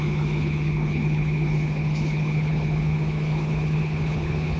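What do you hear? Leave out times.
Onboard a British Rail Class 150 Sprinter diesel multiple unit.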